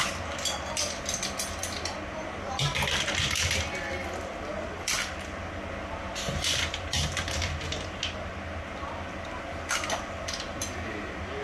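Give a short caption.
Metal tongs and a skimmer ladle clinking and scraping against a nonstick pan and a serving plate in irregular bursts of clatter as cooked seafood is lifted out of its sauce, over a steady background hum.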